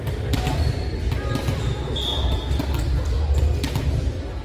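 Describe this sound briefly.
Gymnasium volleyball play: volleyballs struck and bouncing on the hardwood floor in frequent sharp smacks, with players' voices calling out and talking, short high squeaks, and a steady low rumble of the large hall.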